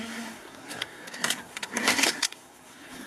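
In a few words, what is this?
rifle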